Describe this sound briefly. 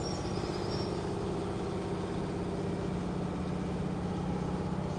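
Heritage train running slowly past beneath, with a steady low running noise.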